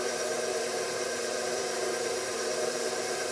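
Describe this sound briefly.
KitchenAid stand mixer's motor driving its meat grinder attachment: a steady whine made of several tones.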